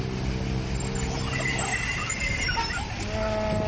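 A bus engine running close by, a steady low hum. Near the end a short, higher-pitched tone sounds over it.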